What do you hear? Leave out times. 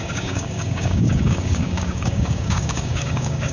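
Footsteps of a person and a pit bull walking on a concrete sidewalk, an irregular run of clicking steps, with the dog panting.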